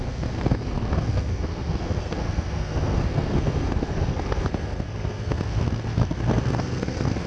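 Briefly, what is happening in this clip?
Ducati Multistrada's V-twin engine accelerating hard at high speed.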